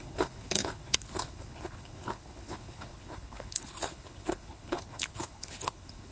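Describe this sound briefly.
Close-up chewing of whole hed phao puffball mushrooms from a curry.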